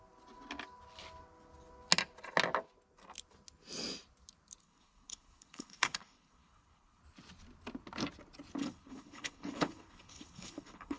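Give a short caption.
Irregular clicks, knocks and rattles of a screwdriver and hands working plastic airbox parts and hoses loose in a car's engine bay.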